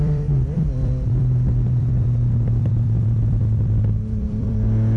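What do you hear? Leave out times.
Yamaha Tracer 900 GT's three-cylinder engine with an Akrapovic exhaust, recorded on the bike while riding, pulling through the gears.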